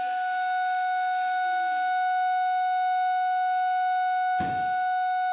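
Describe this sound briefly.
Volunteer fire brigade alarm siren on a mast, sounding loudly.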